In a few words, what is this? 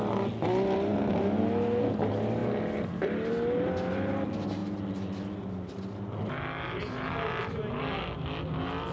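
race car engine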